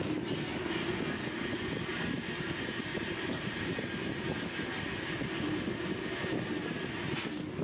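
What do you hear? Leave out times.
Stick (shielded metal arc) welding on a steel frame: the electrode's arc gives a steady crackling sizzle, broken by sharp pops.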